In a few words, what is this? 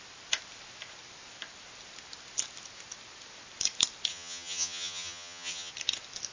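candy wrapper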